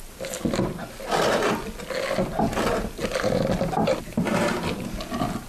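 Salted shredded cabbage being stuffed and pressed down by hand into a glass jar for sauerkraut: an irregular run of wet crunching and rubbing noises, with one sharp knock a little under half a second in.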